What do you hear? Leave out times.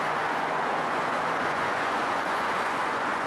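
Steady road traffic noise.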